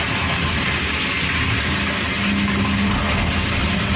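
Tap water running steadily into a sink while makeup brushes are washed, an even hiss throughout.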